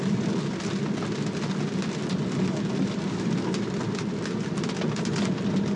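Rain heard inside a Tesla's cabin while driving on a wet road: many small sharp drop hits on the glass and roof over a steady low road rumble.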